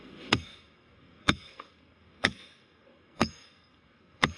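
Hammer striking a wooden stake to drive it into the ground as a grade pin: five evenly spaced blows about a second apart, each with a short ring.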